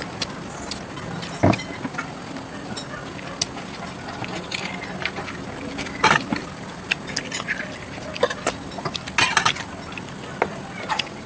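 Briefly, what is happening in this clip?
Irregular clicks and clinks of eating by hand: spiny sea urchin shells handled and cracked open, and rice picked from a ceramic plate.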